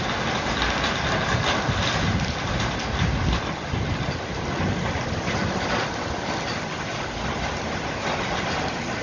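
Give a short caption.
Heavy rain pouring down steadily onto a street and parked cars: a dense, even hiss with no breaks.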